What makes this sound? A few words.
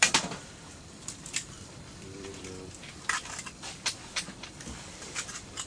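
frying pan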